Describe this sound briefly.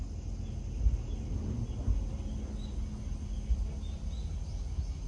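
Outdoor garden ambience.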